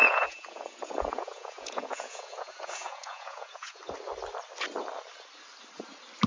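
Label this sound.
basketball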